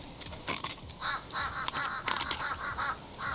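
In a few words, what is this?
bird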